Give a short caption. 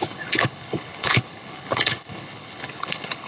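A big mass of mixed slime studded with foam beads being kneaded, squeezed and stretched by hand in a stainless steel bowl, giving irregular crunchy crackles, squelches and sharp popping clicks.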